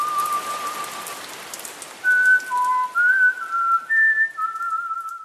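A slow whistled tune of a few held, slightly wavering notes over a hiss of rain with scattered drop ticks. The rain is loudest at first and thins out as the whistling goes on, and the whole sound cuts off at the end.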